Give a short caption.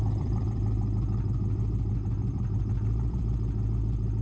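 A 1995 Mustang GT's 302 (5.0 L) V8 idling rough with a misfire, getting louder toward the tailpipe.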